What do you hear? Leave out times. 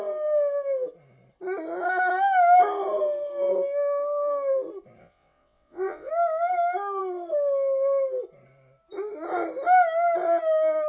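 A dog howling.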